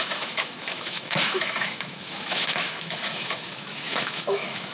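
Thin dead tree cracking and snapping as it is pushed over: one sharp crack about a second in, then two weaker snaps, with light crackling of dry wood and leaves between.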